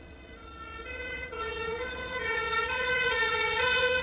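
Ambulance siren sounding two alternating tones, fading in and growing steadily louder.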